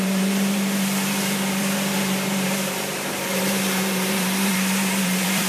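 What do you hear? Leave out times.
Boat's engine running steadily, heard from inside the cabin: a loud, even drone with a strong low hum.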